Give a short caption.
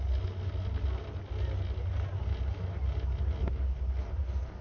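Wind buffeting the microphone on a moving boat, a steady heavy rumble over the boat's engine and water noise.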